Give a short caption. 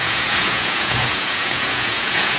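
Minced meat, onion, carrot and green olives sizzling steadily in a non-stick frying pan. A wooden spatula stirring the mixture now and then gives short scrapes and knocks against the pan.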